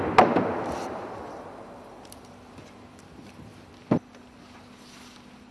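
A mallet knocks once just after the start, and the sound dies away over a second or two. After that comes a faint steady low hum, with one short dull thud about four seconds in.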